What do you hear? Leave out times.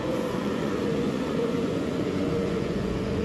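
Mercedes-Benz heavy truck's diesel engine pulling hard in a low gear as it climbs a steep hairpin, with a steady whining tone over the engine.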